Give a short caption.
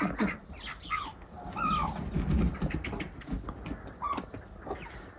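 Farmyard poultry calling: hens, ducks and their chicks or ducklings giving a scattered run of short chirps and peeps, several overlapping.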